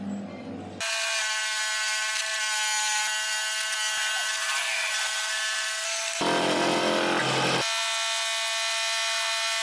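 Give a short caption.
Bandsaw cutting a wooden block: a steady high-pitched whine of blade and motor.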